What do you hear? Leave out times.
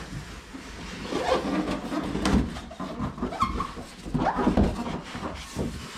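Large cardboard box sleeve being slid up and off a styrofoam-packed TV: cardboard scraping and rubbing against the packing.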